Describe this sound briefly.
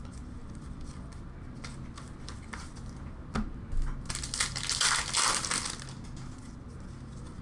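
Plastic wrapper of an Upper Deck hockey card pack crinkling and tearing as it is opened and handled, in two spells.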